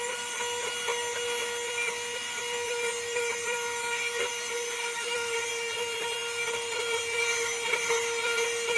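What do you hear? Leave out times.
Portable cordless mini handheld vacuum cleaner running with a steady high-pitched whine as it is moved over carpet.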